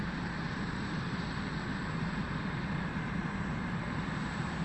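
Jet aircraft engines running, a steady low rumble with a thin high whine above it.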